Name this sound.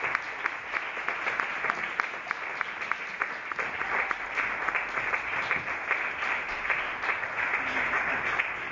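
audience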